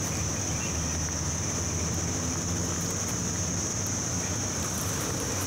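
Insects calling in a steady, unbroken high-pitched chorus.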